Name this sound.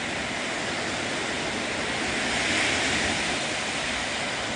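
ocean waves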